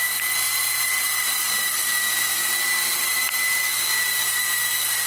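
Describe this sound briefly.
E-flite CX3 Huey micro coaxial RC helicopter hovering, its electric motors and rotors making a steady high whine with a couple of faint ticks.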